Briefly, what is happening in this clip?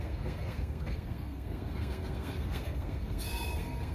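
Goods train of open steel box wagons rolling past close by.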